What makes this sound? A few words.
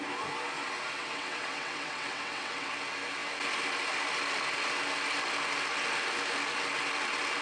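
lathe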